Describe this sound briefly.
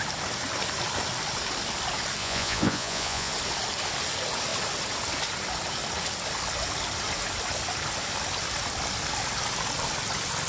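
Shallow floodwater running steadily over a broken road edge and through muddy ground, a continuous rushing and trickling.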